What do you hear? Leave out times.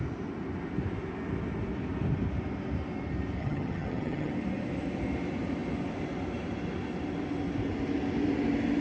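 CFL double-deck push-pull train running past along the platform, its wheels rumbling on the rails.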